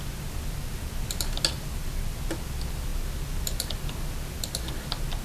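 Computer keyboard keys and mouse buttons clicking lightly in a few scattered clusters, over a low, steady hum.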